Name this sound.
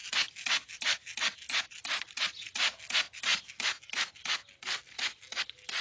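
spray bottle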